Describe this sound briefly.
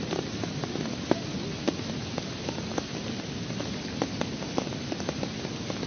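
Steady rushing water of a river in flood, with scattered sharp ticks throughout.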